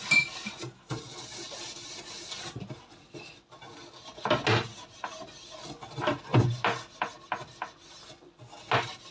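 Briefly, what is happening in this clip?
Wire oven rack being scrubbed by hand, a scrubbing pad rubbing over the metal wires in short irregular strokes.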